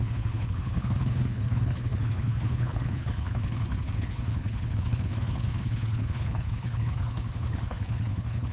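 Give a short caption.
Quad bike (ATV) engines running steadily under way, a loud, even low drone.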